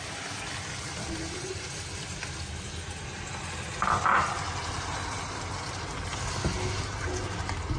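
Giant river prawns sizzling in a frying pan, a steady hiss, broken about halfway through by two sharp knocks close together.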